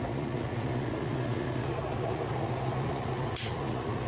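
Bathroom exhaust fan running with a steady hum. A short hiss cuts in about three and a half seconds in.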